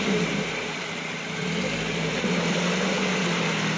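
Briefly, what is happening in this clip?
Karakat (all-terrain vehicle on low-pressure tyres) engine running.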